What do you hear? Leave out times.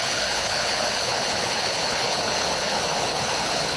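The Pratt & Whitney F135 turbofan of an F-35A Lightning II running as the jet taxis, a loud steady turbine whine over a rush of exhaust.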